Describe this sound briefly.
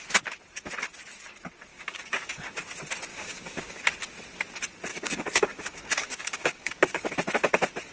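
Crackling and rustling of carbon-fibre vinyl wrap film being handled, lifted and smoothed by hand on a car roof.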